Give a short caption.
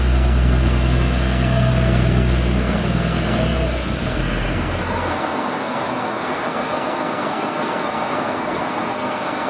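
John Deere 4755 tractor's six-cylinder diesel running loud through an open exhaust stack as it pulls a loaded trailer.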